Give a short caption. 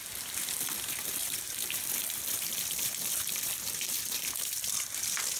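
A stream of water from a garden hose splashing steadily onto plant leaves and soil, with many small spatters and drips. The plants are being rinsed off after a soap spray for whiteflies.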